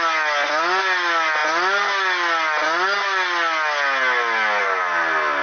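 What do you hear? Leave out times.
Kawasaki Ninja RR motorcycle engine running through a custom aftermarket silencer.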